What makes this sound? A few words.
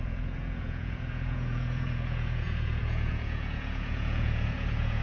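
road train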